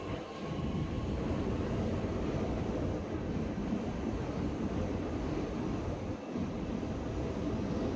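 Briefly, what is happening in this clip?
Chengdu Metro Line 2 train moving alongside the platform at close range: a loud, steady rumble of wheels and running gear, with two brief dips in the noise.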